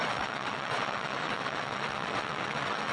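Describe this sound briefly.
Small stream running past rocks and a concrete weir: a steady, even rush of water.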